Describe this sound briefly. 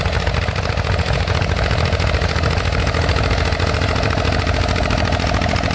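Hanomag R27 tractor's diesel engine running steadily under load, a rapid, even knocking beat, as it pulls a cultivator through the soil.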